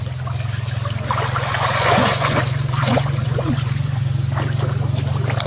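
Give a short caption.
Water splashing and sloshing as people wade waist-deep through a stream and feel about in it with their hands.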